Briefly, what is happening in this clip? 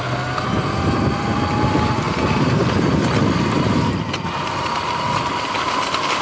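Sur-Ron X electric dirt bike's motor and drivetrain whining as it gathers speed.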